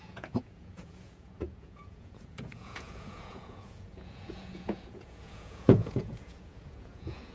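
A few short, dull knocks and thumps as someone moves about on a small moored boat, the loudest about five and a half seconds in, over a faint low rumble.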